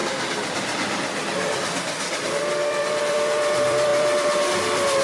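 Steam locomotive whistle sounding several notes at once over the steady hiss and rumble of the working engine. One blast is followed by a second, louder long blast from about two and a half seconds in, which sags slightly in pitch as it ends.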